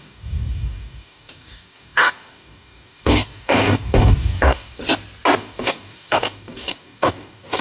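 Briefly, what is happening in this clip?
Metal spoon scraping and tapping against a metal kadai while stirring sautéed vegetables. A few scattered light clicks come first.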